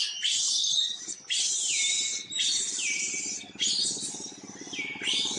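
Young long-tailed macaque crying in distress, calling for its mother: a run of shrill, high screams, each one falling in pitch, repeated about once a second or faster.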